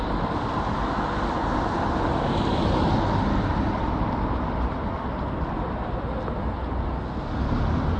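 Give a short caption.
Road traffic noise from a line of cars crawling past in a traffic jam.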